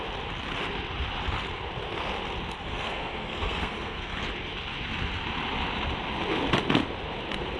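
Inline skate wheels rolling on asphalt, a steady rough rumble mixed with wind buffeting the camera microphone. A brief louder knock comes about seven seconds in.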